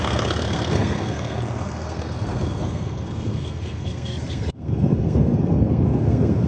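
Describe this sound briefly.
Road traffic passing on a highway.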